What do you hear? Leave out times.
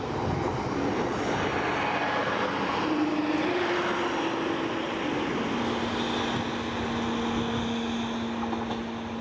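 A diesel multiple unit passes and draws away, its engine note rising and falling.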